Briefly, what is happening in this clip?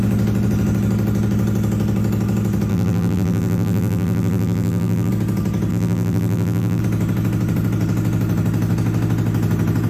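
2014 Yamaha YZF-R125's 125 cc single-cylinder four-stroke engine idling steadily through an aftermarket Lextek exhaust. It runs evenly, with no knocks or bangs from the engine.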